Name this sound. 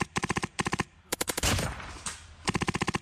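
airsoft rifle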